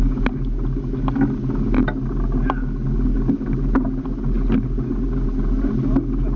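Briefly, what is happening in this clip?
Boat engine running steadily with a low, even hum, with scattered short clicks and knocks over it.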